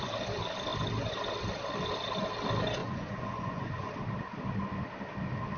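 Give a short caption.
Vertical milling machine running with a steady whine.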